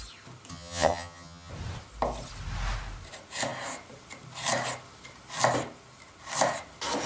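Chef's knife slicing peeled ginger root and then a carrot on a wooden cutting board, each stroke ending in a knock of the blade on the board, about once a second.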